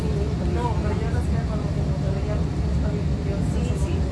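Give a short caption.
Inside a CTA 2600-series rapid-transit railcar as it pulls out of an elevated station and runs on: a steady low rumble of wheels and traction motors, with a thin steady whine above it.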